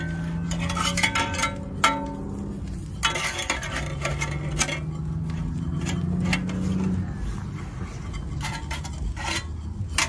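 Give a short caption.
Thin titanium wood-stove panels clinking and tapping against each other as they are handled and slotted together. The sound comes in three bursts of light metallic clicks, each with a brief ring.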